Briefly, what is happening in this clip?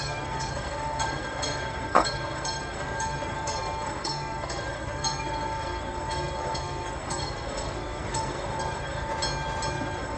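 Level-crossing warning bell of an AŽD 71 signal, a classic mechanical bell, ringing on and on with an even repeated strike while the crossing is closed.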